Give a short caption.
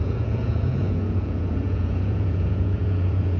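Caterpillar D350D articulated dump truck's diesel engine running as the truck drives past on gravel, its engine note shifting in pitch a few times.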